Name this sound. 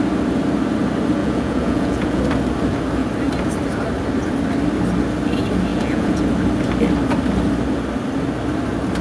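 minibus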